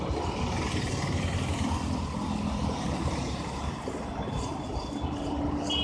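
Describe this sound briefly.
Steady road traffic noise from passing motor vehicles, with a few short high tones over it.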